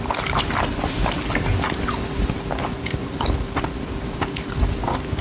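A person chewing mouthfuls of pork adobo and rice, with many small irregular clicks and smacks.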